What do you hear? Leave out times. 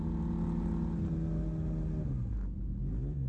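ATV engines.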